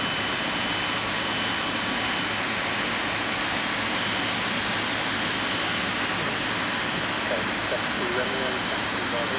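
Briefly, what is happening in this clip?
Boeing 777 freighter's GE90 jet engines running at taxi idle as the aircraft rolls slowly in: a steady roar with a thin, constant high whine.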